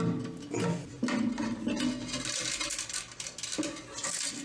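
Toilet-tank parts being handled: the rubber flapper valve and the plastic flush-valve fittings clicking, knocking and scraping against each other and the ceramic tank as the flapper is checked and adjusted. A few sharp clicks in the first second and a half, then bursts of rubbing and scraping.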